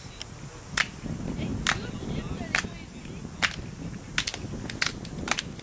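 Sharp hand claps over a low rumble: slow at first, about one a second, then quickening in the last two seconds, the rhythmic clapping that goes with a long jumper's run-up.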